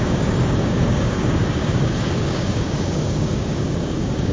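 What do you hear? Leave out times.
Ocean surf breaking on a sandy beach.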